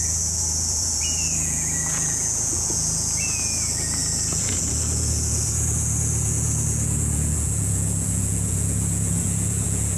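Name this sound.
engine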